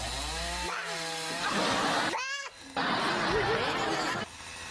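Chainsaw cutting tree branches, its pitch rising and falling as the throttle is opened and eased, with stretches of rougher cutting noise.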